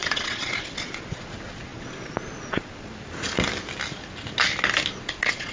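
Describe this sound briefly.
Kittens scrabbling and skittering on a hard marble floor while batting a crumpled aluminium-foil ball: scattered light clicks, taps and scuffles in irregular flurries, with a couple of sharper knocks.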